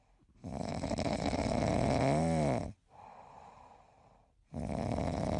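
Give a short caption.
A grey cat's loud, snore-like rasping breaths while its chin is scratched.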